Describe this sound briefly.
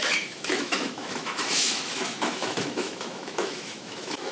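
Cardboard packaging being opened and unpacked by hand: flaps and inner boxes scraping and rustling as they are slid out, with irregular knocks as boxes are set down on the table.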